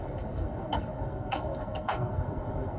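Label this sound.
click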